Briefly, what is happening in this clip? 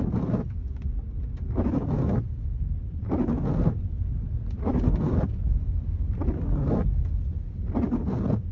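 Car windshield wipers sweeping across a rain-wet windscreen, heard from inside the car.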